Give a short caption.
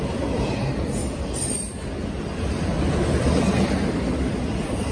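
Double-stack intermodal freight cars rolling past close by, wheels rumbling steadily on the rails. A few brief high squeals and sharp clicks from the wheels come through the rumble.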